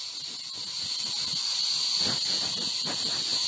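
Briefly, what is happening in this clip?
Ghost radio app playing continuous static: a loud, steady hiss with a high thin tone running through it and a few brief clicks.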